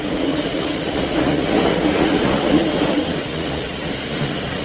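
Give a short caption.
Mountain bike being ridden along a dirt singletrack trail.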